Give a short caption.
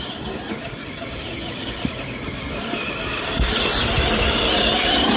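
Traxxas Slash 2WD electric RC short-course truck driving on dirt: its motor and drivetrain whine, rising and falling in pitch as it speeds up and slows. Scattered knocks come as it bounces.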